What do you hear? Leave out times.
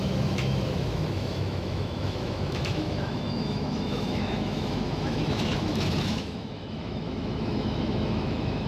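Inside a Volvo 7700 city bus under way: a steady low drone of engine and road noise, with a faint high whine that rises and falls in pitch.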